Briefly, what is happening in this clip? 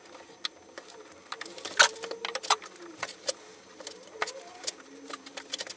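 Handling noise of a cut steel propane-bottle shell being lined with ceramic fibre blanket and fitted back together: irregular clicks, taps and knocks of thin sheet steel with soft rustling of the fibre and a few faint squeaks.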